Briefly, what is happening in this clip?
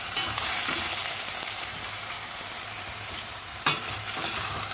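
Beef and courgette chunks frying in a stainless steel pot: a steady sizzle, broken now and then by the clinks and scrapes of a spoon stirring against the pot.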